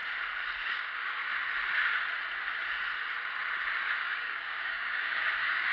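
Skis sliding over a groomed snow piste: a steady scraping hiss.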